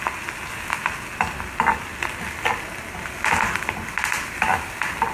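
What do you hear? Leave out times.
A metal spoon stirs and scrapes a tempering of onions, curry leaves and chillies frying in oil in a hammered metal kadai. Quiet sizzling runs under many irregular scrapes and taps of the spoon against the pan.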